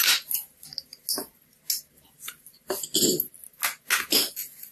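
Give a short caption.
Plastic toy tractor parts and a hot glue gun being handled and set down on a wooden workbench: a series of sharp clacks and knocks at irregular intervals.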